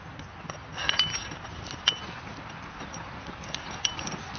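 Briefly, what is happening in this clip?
Machined aluminium slingshot parts clicking and clinking against each other as they are handled and fitted together, a string of light metallic taps with a short ring.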